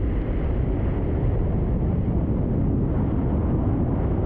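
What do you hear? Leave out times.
Wind rumbling on the microphone with road and vehicle noise, recorded from a moving vehicle.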